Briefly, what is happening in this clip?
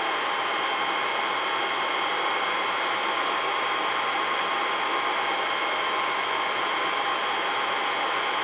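IBM x3250 rack server's cooling fans running steadily while it boots: an even rush of air with a few steady whining tones in it.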